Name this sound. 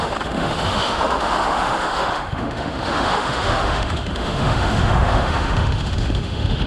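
skis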